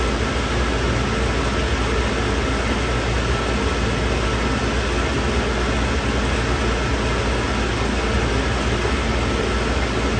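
Steady background noise: an even hiss over a low hum, with no distinct sounds standing out.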